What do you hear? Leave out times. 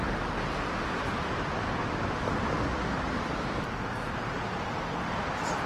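Steady distant outdoor din, a wash of traffic-like noise across a city and shipyard.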